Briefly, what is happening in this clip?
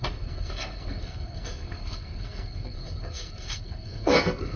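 Knife cutting a cucumber held in the hand, giving soft irregular clicking cuts over a low background rumble.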